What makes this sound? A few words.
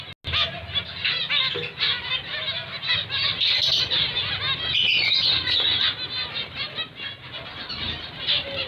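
zebra finch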